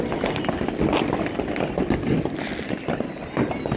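Fireworks going off: a dense, irregular run of sharp bangs and pops from many shells at once.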